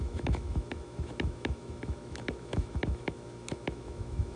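Stylus tip tapping and clicking on a tablet's glass screen during handwriting: a quick, irregular series of light taps.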